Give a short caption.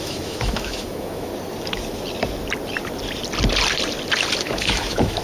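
A small fish being reeled up to a kayak and swung aboard: a steady low hiss.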